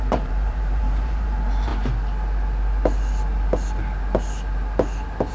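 Pen writing and drawing: light taps and short scratchy strokes as a diagram is drawn, coming more often in the second half. A low steady hum runs underneath.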